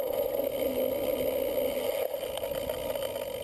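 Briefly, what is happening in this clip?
Steady rushing wind and riding noise picked up by a camera on a cyclocross racer's bike or helmet during the race.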